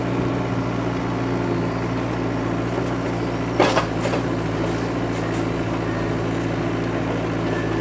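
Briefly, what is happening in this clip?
Komatsu PC40-7 mini excavator's diesel engine running steadily, with several sharp cracks and crunches of splintering wood as its rake breaks into demolition debris.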